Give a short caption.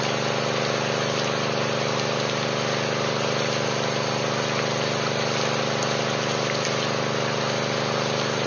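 Small petrol-engine water pump running steadily at constant speed, feeding flushing water through the hose into the drill pipe of a hand-turned bored well.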